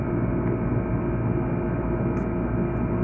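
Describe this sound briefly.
A steady hum made of several constant tones, with a few faint clicks scattered through it.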